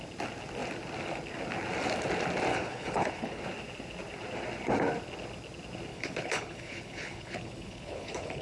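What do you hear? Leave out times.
Rustling and handling of a baby swing's padded fabric seat cover, with scattered light clicks and a few sharper knocks.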